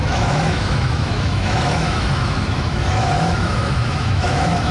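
Off-road vehicle engine running loud, its pitch rising and falling several times as it is revved.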